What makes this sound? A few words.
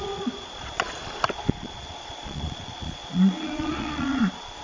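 bull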